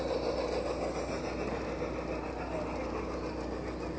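Large-scale garden railway model train running past on its track: the cars' wheels rolling with a steady mechanical hum, and voices chattering in the background.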